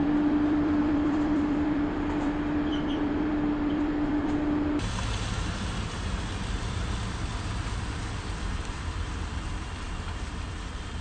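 Mercedes-Benz articulated city bus moving slowly. Inside the cab a steady single-pitched tone sounds over the running noise, then about five seconds in it cuts abruptly to the plainer running noise of the bus heard outside.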